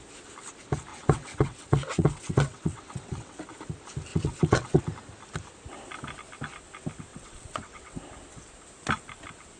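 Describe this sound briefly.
Kitchen knife cutting raw veal on a wooden cutting board.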